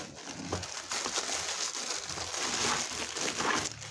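Plastic packaging crinkling and rustling as hands pull a plastic-wrapped item out of a thin black plastic bag.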